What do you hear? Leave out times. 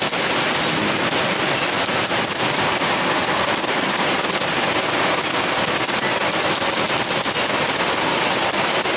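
Steady rain, an even hiss dense with the fine ticks of individual drops.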